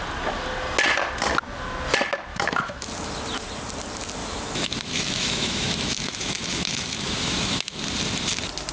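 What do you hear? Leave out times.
Firewood being split with an axe on a chopping stump: several sharp wooden chops and knocks.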